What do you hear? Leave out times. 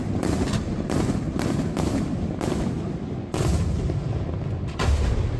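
Aerial firework shells bursting overhead in a rapid series of sharp bangs over a low rumble.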